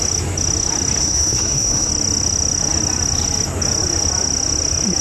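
Steady high-pitched insect drone in tropical forest, breaking off for a moment about every three seconds, over a low background rumble.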